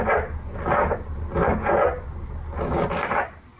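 Raw cabbage being cut and handled on a cutting board: about five short, crisp crunching scrapes at uneven intervals, dying away near the end.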